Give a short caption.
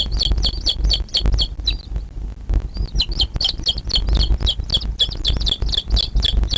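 Booted eagle chick begging while being fed.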